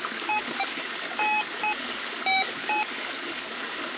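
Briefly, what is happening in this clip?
Minelab Gold Monster metal detector giving a string of short, irregular beeps, one of them lower in pitch. They are false signals from graphite in the ground, which sets it off everywhere. A stream trickles underneath.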